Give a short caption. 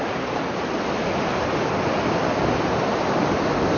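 Sea surf washing over and around coastal rocks.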